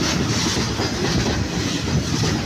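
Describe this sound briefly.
Freight train of covered hopper wagons rolling past: steel wheels rumbling and clattering over the rail joints in a steady run of knocks.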